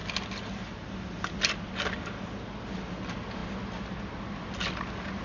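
Scattered sharp clicks and taps as small animal bones are handled and placed into a plastic tub of water, over a steady low hum.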